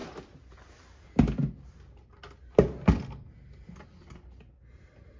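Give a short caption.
Hard plastic ski boot and prosthetic leg parts knocking and clicking as they are handled and fitted together on a workbench: irregular sharp knocks and clicks with quiet gaps between them.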